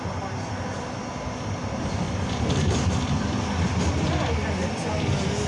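Interior of a moving Hannover TW 6000 tram: a steady low rumble of its wheels and running gear on the rails, growing louder in the second half.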